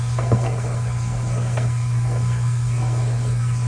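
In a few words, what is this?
hum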